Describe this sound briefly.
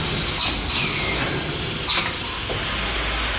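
Automatic kitchen-towel paper rewinding line running at speed: a steady mechanical hum with several held tones.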